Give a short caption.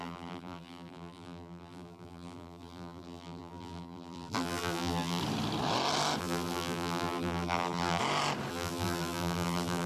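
Supercharged alcohol-burning V8 of a flatbottom K boat running hard on the water, its pitch rising and falling with the throttle.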